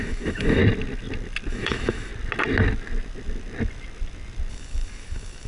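A few sharp clicks and knocks, one about one and a half seconds in and a quick run of three about a second later, over a low, faint rumble.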